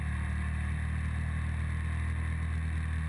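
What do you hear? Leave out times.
Motorcycle engine running steadily under way.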